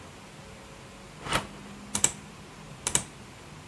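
A few faint computer-mouse clicks in a quiet room: a single click about one and a half seconds in, then two quick double clicks.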